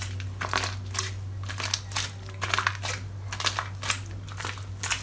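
Very soft, sticky homemade slime of glue and toothpaste being squeezed and pulled between the hands, giving irregular sticky clicks and pops, a few a second, over a steady low hum. The slime is too runny, which she puts down to too much toothpaste.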